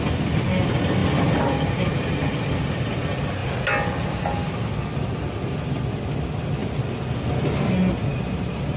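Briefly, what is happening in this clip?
Toyota 4Runner SUV running at low speed as it drives over a flashlight lying on the driveway.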